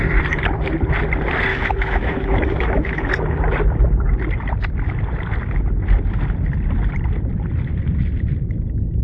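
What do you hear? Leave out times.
Sea water and spray rushing around a camera, dense and crackling with many small splashes over a steady low rumble.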